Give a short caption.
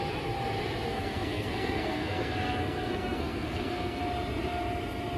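Jet plane passing overhead: a steady engine rumble under a high whine that slowly falls in pitch as it goes by.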